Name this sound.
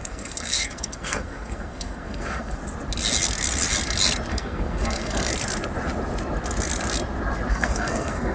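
rustling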